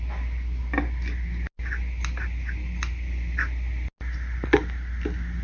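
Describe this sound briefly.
Scissors cutting paper: a scattering of short, crisp snips and clicks.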